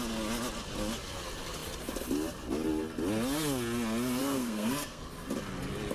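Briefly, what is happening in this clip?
Husqvarna two-stroke motocross bike ridden hard, its engine revving up and dropping back over and over through gear changes and corners.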